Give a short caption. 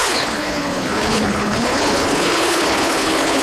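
Electric motors and propellers of a small FPV drone, heard close from its onboard camera: a loud whine that rises and falls in pitch with the throttle.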